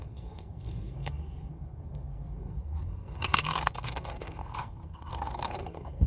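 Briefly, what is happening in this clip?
A person biting and chewing a potato crisp: several separate spells of sharp crunching with quiet chewing between them.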